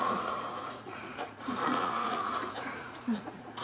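Snoring: about four loud, rasping breaths in and out with short gaps between them.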